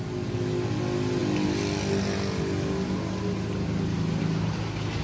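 A motor vehicle engine running steadily, its pitch drifting slightly lower through the middle, over a steady hiss.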